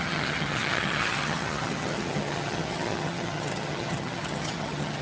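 Strong storm wind near a tornado rushing past and gusting against the microphone, loudest in the first second or so. A low hum comes in about three seconds in.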